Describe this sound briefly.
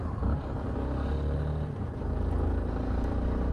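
Yamaha XTZ 250 Ténéré's single-cylinder engine under way at town speeds, speeding up and easing off several times, its pitch rising in each pull and falling back at the shifts and when slowing.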